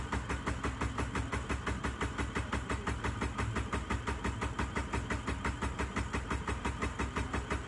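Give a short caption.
Jet ski engine turned over by its electric starter without firing.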